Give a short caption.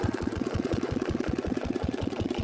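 Single-cylinder Dongfeng 16 hp diesel engine running steadily with a quick, even chugging beat while it drives an NS-80 water pump.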